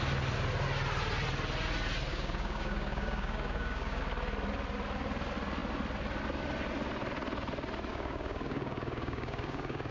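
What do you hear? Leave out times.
Helicopter flying low overhead, its rotor and turbine running steadily.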